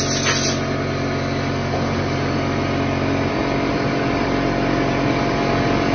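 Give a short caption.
Compressed air from a blow gun blasting dust out of a Stihl MS362 chainsaw's air-filter area: two long blasts of air.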